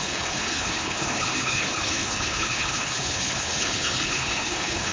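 Corded electric drill running at speed, boring into a hardwood frame: a steady motor whine over a hiss, its pitch wavering slightly.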